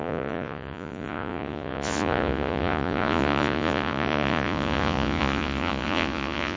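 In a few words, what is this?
propeller aircraft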